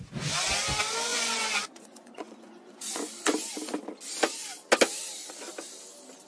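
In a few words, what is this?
power tool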